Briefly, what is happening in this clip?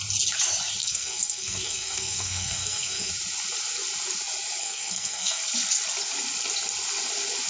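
Oil sizzling steadily in a kadai as gram-flour-battered, potato-stuffed pointed gourd rounds deep-fry, with scattered small pops.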